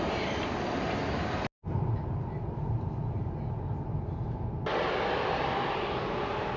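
Steady noise of a station platform beside a standing passenger train, cut off about one and a half seconds in. It gives way to the low rumble of a moving train heard from inside a carriage, then cuts back to platform noise about four and a half seconds in.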